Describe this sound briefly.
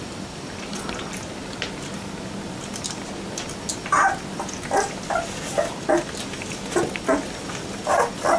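A two-week-old Labrador retriever puppy whimpering.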